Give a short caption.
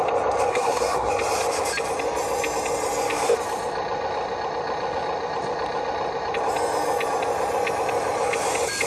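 Small electric motors of an RC wheel loader whining as it drives and works its bucket.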